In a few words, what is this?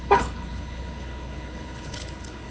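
car keys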